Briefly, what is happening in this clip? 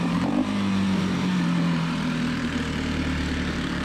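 Small Mercury four-stroke single-cylinder outboard running steadily on its new replacement carburetor, its lower unit in a bucket of water.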